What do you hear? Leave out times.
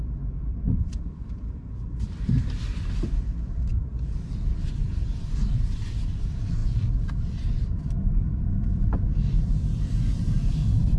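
Steady low driving rumble inside a Toyota C-HR's cabin on the move.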